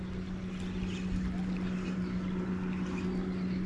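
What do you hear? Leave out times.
A motorboat engine running at a steady low hum.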